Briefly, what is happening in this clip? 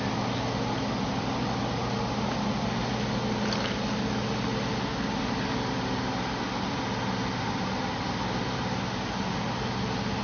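A steady mechanical hum, holding a few constant low pitches.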